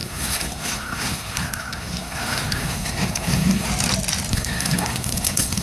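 Small wood fire of thin sticks being started, with faint crackling and scattered snaps and one sharper crack near the end.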